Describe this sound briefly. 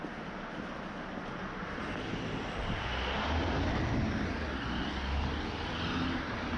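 City street traffic.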